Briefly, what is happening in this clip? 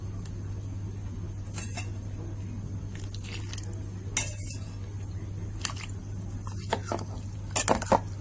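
A metal spoon stirring stew in a steel pot, clinking and scraping against the pot's sides and bottom at irregular intervals.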